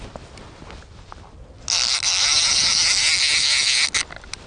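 Fly reel's click ratchet buzzing steadily for about two seconds, starting a couple of seconds in, as a hooked trout runs and pulls line off the reel.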